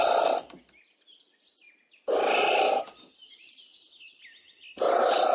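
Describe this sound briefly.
Anteater calls.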